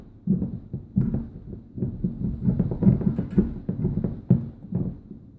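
Handling noise from a Patton fan's electric motor being worked by hand: irregular soft knocks and rubbing as the metal housing and rotor are shifted and fitted during greasing of the shaft.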